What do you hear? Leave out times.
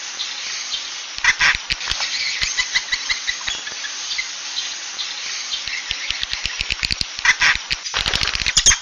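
Swiftlet-house lure recording ('suara inap', played to draw edible-nest swiftlets in to roost) of edible-nest swiftlet calls.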